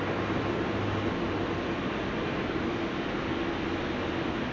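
Boeing 747-8's GEnx jet engines running steadily at idle: a continuous rushing noise with a low, even hum through it.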